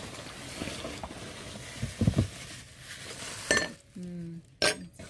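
Packing material rustling and crinkling as things are unwrapped and handled on a table, with a few light knocks, the loudest about two seconds in.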